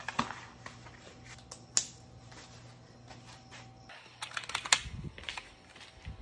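Handling noise as a bike helmet is put on and adjusted: scattered light clicks and knocks, with a cluster of soft thumps about halfway through, over a steady low hum.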